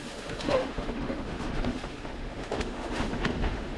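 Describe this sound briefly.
Mountain bike descending a rocky trail: tyres rolling over loose rocks with frequent sharp knocks and rattles, over a low rumble of wind on the microphone.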